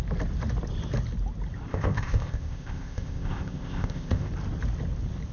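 Wind rumbling on the microphone over choppy sea, with water slapping against the plastic hull of a fishing kayak in scattered short knocks and splashes.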